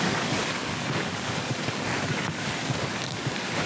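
A steady rushing noise, like wind or surf, with one faint click about two and a half seconds in.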